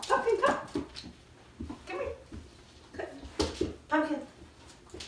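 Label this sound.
dog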